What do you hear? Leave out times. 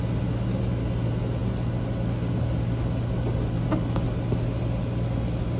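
Steady low mechanical hum with a faint constant whine above it, unchanging throughout.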